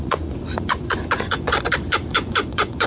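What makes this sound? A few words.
cockatoo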